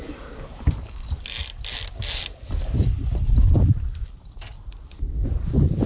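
Handling noise of gear on a fishing boat: rustling and scraping close to the microphone, with three short hissing scrapes in quick succession about one and a half seconds in, over a low, uneven rumble.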